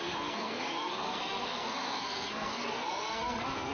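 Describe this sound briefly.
Several 1:5-scale petrol RC race trucks with small two-stroke engines, revving up and down at once as they race; the overlapping engine notes rise and fall continuously.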